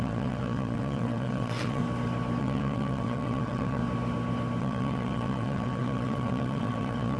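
Steady low hum of a running kitchen appliance, with one faint click about one and a half seconds in.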